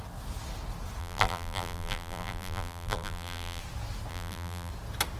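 A few short, sharp metallic clicks over a steady low hum, from the rusty rear parking brake cable and its fittings being worked loose at the drum brake backing plate.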